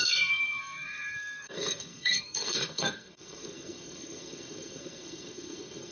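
Metal cookware clanking: a steel vessel struck once and ringing for over a second, then a quick run of clatters about two to three seconds in. After that only a faint, steady low noise remains.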